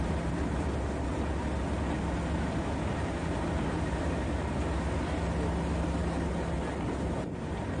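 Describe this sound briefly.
Steam train running close by.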